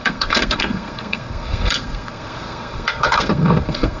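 Sharp metallic clicks and clinks from a cordless screwdriver with a socket being handled and fitted against the van's door, in a few quick clusters.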